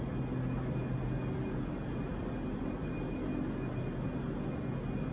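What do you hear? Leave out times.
A ScotRail electric multiple unit standing at the platform, its onboard equipment giving off a steady low hum with a faint high whine, over a constant wash of station noise.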